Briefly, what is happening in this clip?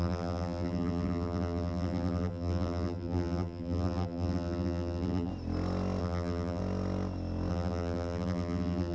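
Linhai 400S Dragonfly ATV engine running at a steady speed under load, its pitch wavering slightly.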